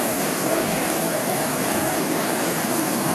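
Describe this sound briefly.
Tractor-driven bajra (pearl millet) thresher running steadily under load, with its threshing drum, belts and pulleys making a continuous loud mechanical din over the tractor engine.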